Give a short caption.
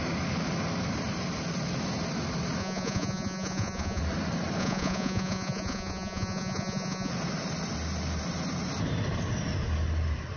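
Several Embraer A-29 Super Tucanos' Pratt & Whitney Canada PT6A turboprop engines running on the ground.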